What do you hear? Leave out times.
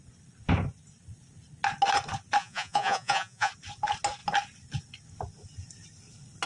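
Metal spoon stirring and scraping in a non-stick kadai through a tempering of lentils and spices in oil.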